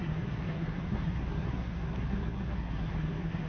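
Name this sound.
diesel engine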